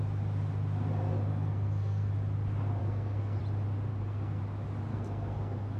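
Steady low engine drone of a large bulk carrier passing close by, holding an even hum.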